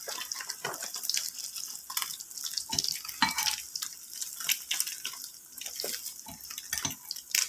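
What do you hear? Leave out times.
Slices of Spam frying in hot oil in a pan: a steady crackling sizzle full of small pops.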